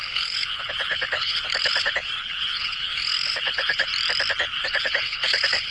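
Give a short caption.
A chorus of frogs calling.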